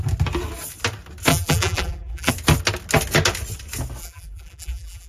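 Hands handling a plastic push-to-connect pressure regulator and its blue plastic tubing: a scatter of small clicks and rubbing sounds that thin out near the end.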